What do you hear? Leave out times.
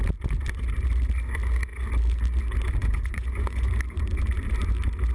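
Loud, steady wind rumble buffeting the microphone of a camera mounted on a mountain bike as it rides down a rough, muddy trail, with constant small knocks and rattles from the bike jolting over the ground.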